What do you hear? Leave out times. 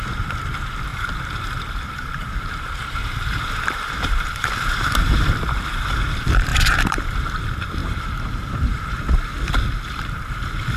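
Kayak paddling through a river riffle: rushing water and low wind rumble on a deck-mounted camera, with paddle splashes.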